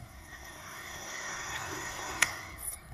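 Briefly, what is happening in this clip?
Inverter-driven electric motor and gearbox turning an empty Porkert meat grinder, a steady mechanical run with an electric whine that rises and falls in pitch as the speed is changed.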